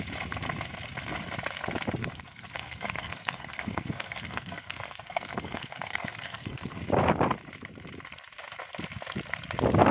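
Fire burning through tall dry vegetation, crackling and popping densely, with two louder bursts, about seven seconds in and near the end.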